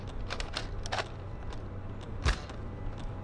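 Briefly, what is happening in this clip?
Toy dart blaster being handled and fired.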